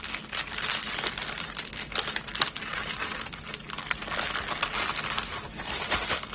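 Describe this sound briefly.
Small plastic packets of diamond-painting drills crinkling as they are handled and packed into a zip-top plastic storage bag.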